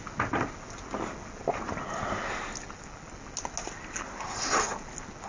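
Scattered light clicks and taps of broken chocolate figurine pieces being handled and set down on a tabletop.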